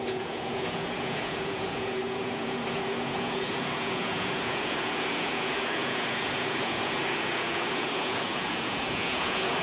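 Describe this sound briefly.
Chicago 'L' Red Line subway train running steadily through the tunnel: a continuous rumble and hiss of wheels on rail with steady low humming tones.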